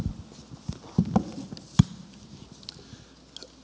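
A handful of low thumps and knocks from a microphone being handled at a lectern, in small clusters near the start and just after a second in, with one sharp knock two seconds in.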